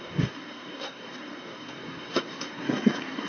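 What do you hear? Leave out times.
Scattered light clicks and metallic taps, about eight of them at irregular intervals, as small metal sierra cups are set on a camping gas stove's pot supports and the stove is handled.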